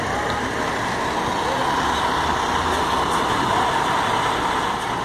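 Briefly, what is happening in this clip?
Engines of a concrete mixer truck and a concrete pump truck running steadily, waiting to pump concrete.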